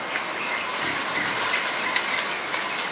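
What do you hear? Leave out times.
Leaves and stems rustling and crackling as mountain gorillas roll and play in the undergrowth, over a quiet forest background with a thin steady high tone.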